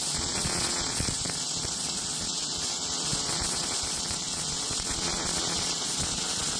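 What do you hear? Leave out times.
A wire-feed welder's arc crackles and hisses steadily as a continuous bead is run on steel gussets on a mower deck support.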